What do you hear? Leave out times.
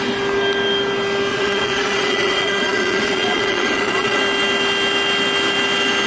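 A steady machine running loud and unchanging.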